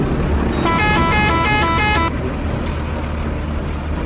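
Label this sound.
truck engine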